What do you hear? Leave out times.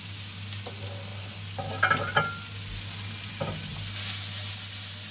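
Sliced bell peppers and onions sizzling in oil in a stainless steel frying pan, stirred with a silicone spatula and tossed in the pan, with a few light scrapes and knocks against the pan.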